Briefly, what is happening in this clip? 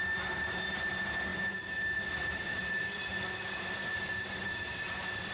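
Freight cars of a manifest train rolling past on a tight curve, their steel wheel flanges squealing against the rail in several long, steady high tones over a continuous low rumble of wheels on track.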